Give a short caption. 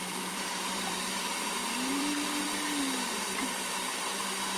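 Electric countertop blender switched on abruptly and running steadily, blending dragon fruit with flaxseed milk into a smoothie.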